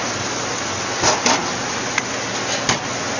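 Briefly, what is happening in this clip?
Steady background noise of a busy restaurant kitchen.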